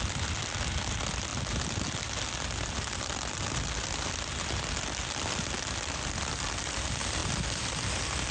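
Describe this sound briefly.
Heavy rain falling steadily on wet pavement and on an umbrella overhead. A few brief low rumbles rise under the rain at moments.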